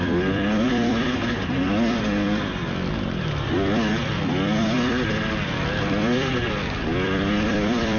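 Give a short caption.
Off-road racing engine under hard use, its pitch repeatedly climbing and dropping as the throttle is worked on and off.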